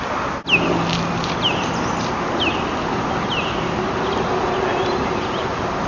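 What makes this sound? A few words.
bird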